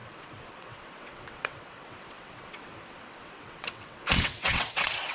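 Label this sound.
impact wrench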